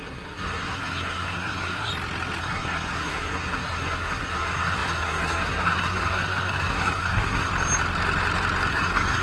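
Ford F-350 diesel pickup engine running at low revs, growing louder in steps a little under half a second in and again about halfway through.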